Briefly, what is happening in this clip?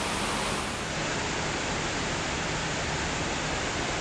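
Rushing floodwater: a steady noise of high water pouring over a dam spillway and running down a swollen stream.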